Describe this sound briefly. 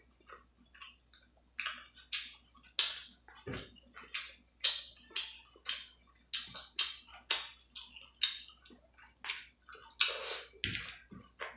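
Close-up chewing of rice and fish fry.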